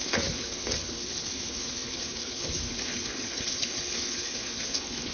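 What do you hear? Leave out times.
Ramen noodles and vegetables sizzling in a stainless steel frying pan, with a few sharp clicks of a utensil against the pan and plate as the food is served out.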